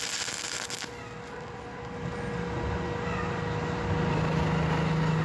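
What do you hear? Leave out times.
Stick (arc) welding.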